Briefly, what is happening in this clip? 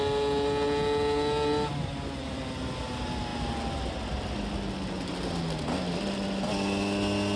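Vespa scooter's two-stroke engine, tuned with a Quattrini M1L 60 cylinder kit, revving up hard under acceleration.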